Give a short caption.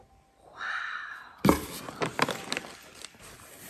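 Packaging being handled as a box is unpacked: cardboard flaps and plastic snack bags rustling and crinkling.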